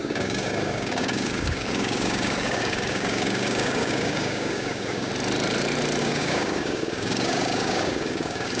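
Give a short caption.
Small go-kart engine running and revving while the live-axle kart spins donuts on pavement, with its tyres scrubbing and dragging.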